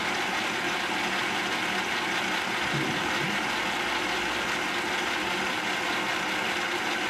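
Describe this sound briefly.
Kunaver 700 metal lathe, belt-driven by a small electric motor, running steadily while it turns a metal workpiece.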